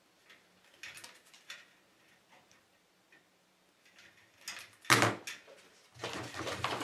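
Hand wire strippers clicking faintly as insulation is stripped off thin fixture wire, then a sharp loud clack about four and a half seconds in and a second and a half of rustling, scraping handling noise.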